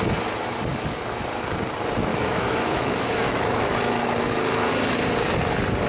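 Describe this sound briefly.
Helicopter rotor and engine noise, steady throughout, as the helicopter hovers low and comes in to land, with a few brief louder thumps along the way.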